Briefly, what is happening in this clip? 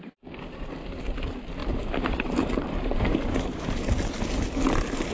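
Trek Remedy mountain bike being ridden on a dirt forest trail, heard through an action camera's microphone.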